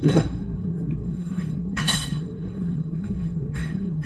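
Kitchen dishes and utensils clattering: a knock just after the start, then a sharper clink with a brief ring about two seconds in, over a steady low hum.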